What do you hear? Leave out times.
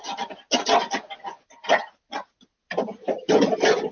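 Scratchy rubbing of a makeup brush worked over skin close to the microphone, in short irregular strokes with brief pauses between them.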